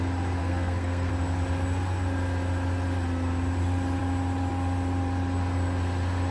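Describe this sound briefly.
Huina 1580 RC excavator's electric motors running steadily as its arm and bucket move, a constant low hum under thinner whine tones that shift pitch a few times.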